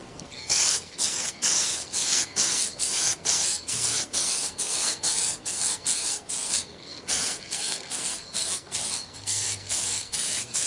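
Aerosol spray can of heat-resistant clear coat spraying in short, quick bursts, about two to three a second, starting about half a second in.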